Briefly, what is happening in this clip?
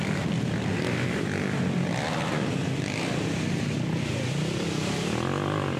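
Flat-track racing motorcycle engines revving hard without a break, the pitch swinging up and down.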